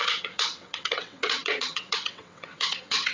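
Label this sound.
spoon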